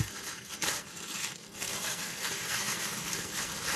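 Thin plastic packaging bags crinkling and rustling irregularly as they are handled and opened.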